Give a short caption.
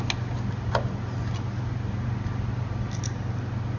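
Scattered small metallic clicks and taps as screws are driven with a hand screwdriver into a server's steel hard-drive cage bracket, at irregular intervals, over a steady low hum.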